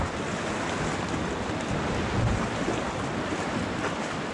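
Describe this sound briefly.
Sea water washing and lapping against shoreline rocks, with wind noise on the microphone.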